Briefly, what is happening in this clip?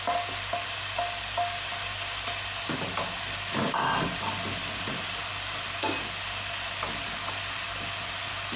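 Shredded pork ham frying with a steady sizzle in a wok, stirred with a wooden spatula that scrapes and knocks against the pan.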